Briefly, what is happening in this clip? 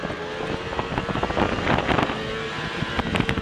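Snowmobile ridden fast over bare, snowless ground: the engine runs under a constant rattling and knocking of the skis and track on dirt and brush, its pitch rising and falling a few times with the throttle. Wind noise on the microphone.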